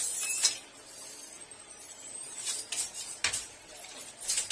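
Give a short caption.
A wooden pit handloom weaving a Banarasi silk saree, clacking as it works.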